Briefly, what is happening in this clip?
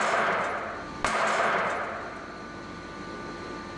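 Overheated steel whipped-cream chargers (nitrous oxide cartridges) failing.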